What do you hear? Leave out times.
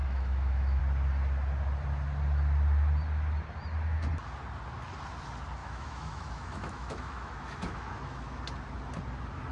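Steady traffic noise from a busy highway.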